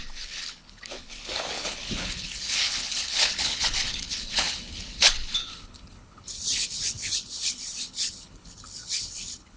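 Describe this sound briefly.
Close-miked ASMR handling sounds: scattered small clicks and taps.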